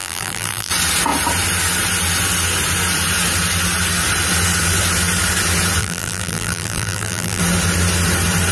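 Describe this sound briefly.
Steak sizzling in a stainless-steel frying pan on a gas hob.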